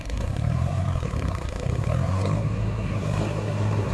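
Solis tractor's diesel engine running under load as the tractor works through a flooded paddy on full cage wheels, growing louder over the first second and then holding a steady note.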